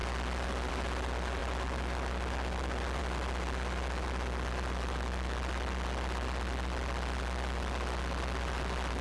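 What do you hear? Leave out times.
Paramotor engine and propeller running at steady power, a constant low drone with wind rushing over the microphone.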